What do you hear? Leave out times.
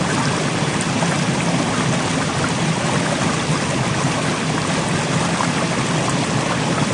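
Fountain water falling and splashing steadily into a basin, an even, unbroken wash of water noise.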